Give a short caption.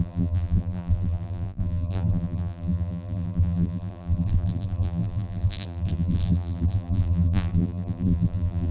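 Continuous low rumbling noise, with a few scattered sharp clicks of keys being pressed on a tablet's snap-on keyboard cover.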